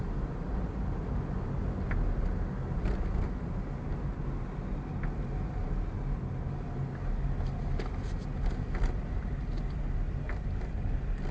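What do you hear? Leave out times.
Car driving slowly, heard from inside the cabin.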